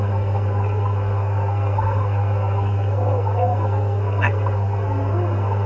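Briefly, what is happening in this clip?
A steady low hum throughout.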